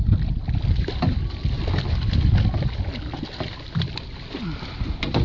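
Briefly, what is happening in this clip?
Wind on the microphone and water sloshing against the hull of a small fishing boat, a steady low rumble with scattered light knocks and ticks.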